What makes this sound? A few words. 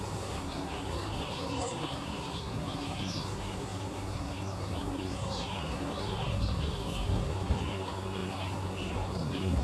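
bird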